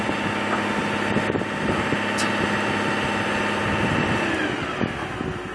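Rooftop package air-conditioning unit running with a steady mechanical hum, its tones sliding down and fading from about four and a half seconds in as it winds down.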